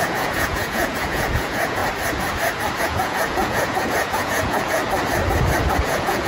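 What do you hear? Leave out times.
Hand pruning saw cutting through a log of firewood, a steady run of back-and-forth strokes.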